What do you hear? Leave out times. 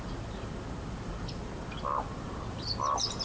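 Small birds chirping and singing in quick high bursts, several runs over the first two-thirds, over faint outdoor background.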